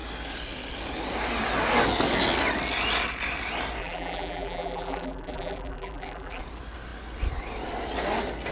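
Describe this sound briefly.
Radio-controlled off-road cars racing on a dirt track: motor whine and tyre noise rise and fall as they pass.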